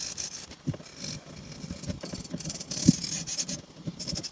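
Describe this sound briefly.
Pencil scratching across drawing paper in repeated crosshatch shading strokes, the hiss starting and stopping with each run of strokes. A few soft thumps come in between.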